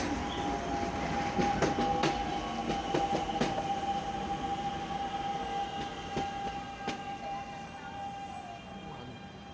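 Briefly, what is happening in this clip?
Electric commuter trains at a platform. First one runs through at speed with rumbling and wheel clatter.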